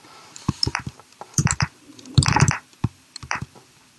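Computer keyboard keys being typed: a sparse, irregular run of faint clicks, some single and some in quick clusters, as a command is entered one key at a time.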